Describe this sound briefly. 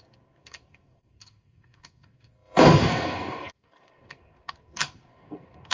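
Rifle shots on an outdoor range.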